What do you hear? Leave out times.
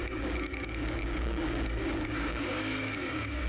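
LS V8 engine of a rock bouncer buggy running hard under throttle, its revs rising and falling as the buggy climbs, heard very loud from inside the open roll cage.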